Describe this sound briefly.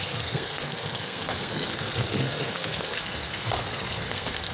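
Rice-field eels frying in hot oil in a wok.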